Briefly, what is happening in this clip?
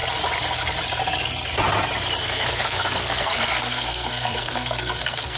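Battered chicken drumsticks deep-frying in a pot of hot oil: a steady sizzling hiss.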